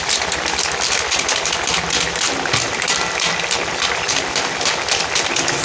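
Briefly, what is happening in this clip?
Thick curry bubbling and spluttering in a metal kadai, a constant crackle of popping bubbles.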